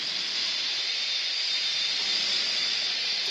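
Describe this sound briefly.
Steady high hiss with a faint whistle wavering in pitch, broken by a few light clicks and a knock as the camshaft in a six-cylinder cylinder head is turned slowly by hand with a bar.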